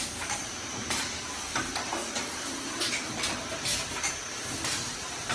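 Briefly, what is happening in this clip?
Paper baking-cup forming machine running, a continuous mechanical clatter with repeated sharp knocks from its forming mechanism over a steady hiss.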